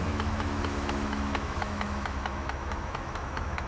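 Wooden drumsticks striking a Gransen rubber drum practice pad in steady single strokes, about four a second, over a steady low hum.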